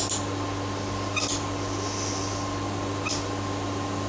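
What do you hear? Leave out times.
Computer mouse clicks.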